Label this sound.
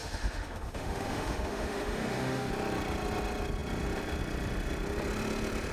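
ATV engine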